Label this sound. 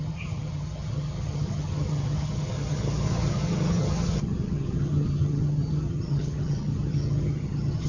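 background rumble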